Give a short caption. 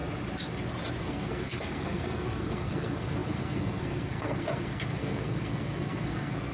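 Sliced luffa simmering in a frying pan of liquid, a steady bubbling sizzle.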